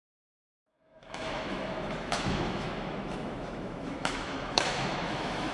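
About a second of silence, then roller hockey play fades in: a steady rumble of quad skate wheels on the hall floor, broken by sharp cracks of sticks and the hard ball, three of them, the loudest about four and a half seconds in.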